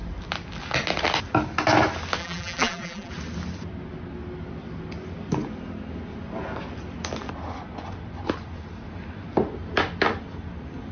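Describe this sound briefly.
Scissors snipping through plastic packaging film.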